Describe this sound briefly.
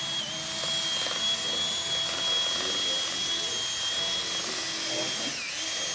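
Cordless drill spinning a TailWell 2 tail-cleaning attachment in a cow's tail hair, its motor whining steadily.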